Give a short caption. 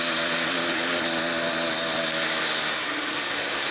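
Off-road motorcycle engine running under way, its pitch stepping with gear changes and throttle, over wind rush on the microphone.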